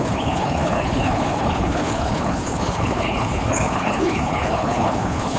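Steady low background hiss and hum with a few faint, short high chirps.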